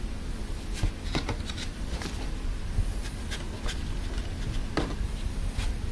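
A Blu-ray's cardboard slipcover being opened and handled by hand: scattered paper rustles and light clicks, the sharpest a little past four and a half seconds in.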